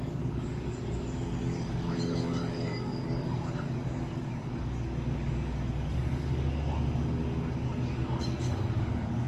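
A steady low hum of several low tones, like a motor running, with faint bird chirps about one and a half seconds in and again near the end.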